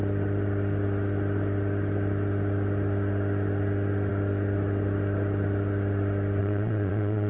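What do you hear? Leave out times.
Steady low electric hum of aquarium pump equipment heard underwater, with evenly spaced higher overtones, over the hiss of air bubbles rising in the tank.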